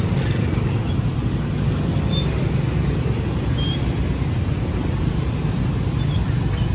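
Steady road-traffic noise, a loud low rumble that never lets up, with a few brief high chirps here and there.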